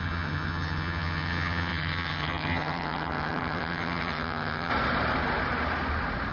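A car passing on the road, its engine and tyre noise swelling to a peak about two and a half seconds in and then fading away, over a low rumble of wind on the microphone.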